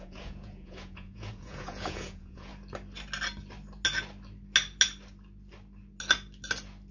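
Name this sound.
spoon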